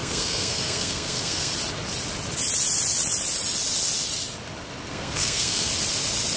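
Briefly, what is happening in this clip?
Sandpaper held against a large wooden rolling pin spinning on a wood lathe: a steady hiss over the lathe's low running hum.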